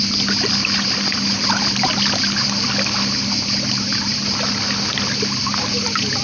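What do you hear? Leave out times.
Shallow sea water lapping and small splashes around a wading dog's legs, with scattered soft ticks. A steady low hum and a steady high hiss run underneath.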